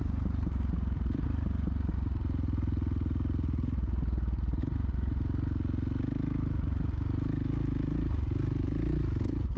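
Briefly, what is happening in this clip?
Enduro motorcycle engine running under way on a trail.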